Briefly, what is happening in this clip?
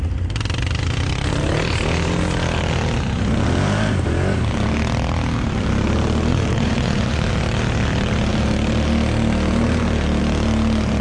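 ATV engine running under load on a snowy trail climb, a steady low drone whose revs rise and fall again and again as the throttle is worked.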